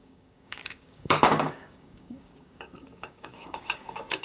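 Small metal parts clinking and clattering as a hose-clamped bush is handled and set into a winch housing, with a louder clatter about one and a half seconds in and a run of light clicks near the end.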